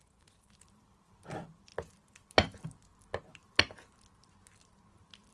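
Metal fork stirring lumpy pancake batter in a bowl: soft wet squishing, broken by several sharp clinks of the fork against the bowl, the loudest about two and three and a half seconds in.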